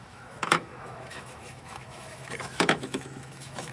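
Metal clinks of a ratchet and 10 mm socket working the hold-down bolt of an ignition coil pack on an engine: one sharp clink about a second in, then a louder clink followed by a few lighter ticks near three seconds. A faint steady low hum runs underneath.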